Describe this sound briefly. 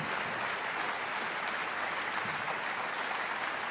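Audience applauding.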